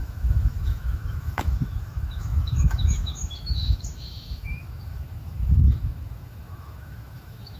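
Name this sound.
wind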